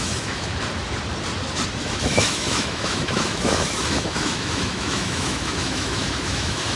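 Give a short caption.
Freight cars of a long mixed manifest train rolling past at speed: a steady rumble of steel wheels on rail with clickety-clack.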